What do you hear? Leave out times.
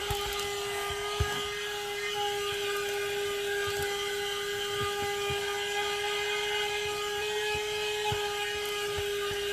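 AutoGrandpa 12V handheld car vacuum cleaner switched on, its motor spinning up at once into a steady high-pitched whine. It runs at an even pitch while being worked over a carpet floor mat, with scattered small clicks.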